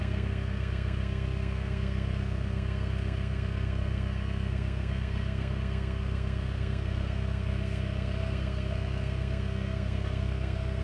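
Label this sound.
engine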